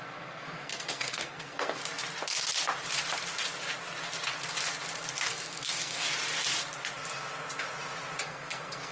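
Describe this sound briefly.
Metal cookware clinking and clanking.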